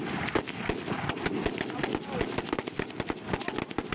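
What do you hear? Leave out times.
Gunfire from a line of several shooters firing pistols and rifles at once.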